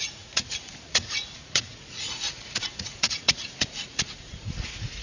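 Irregular sharp clicks and light scraping, about two or three a second, from hands working loose, dry sandy soil and stones.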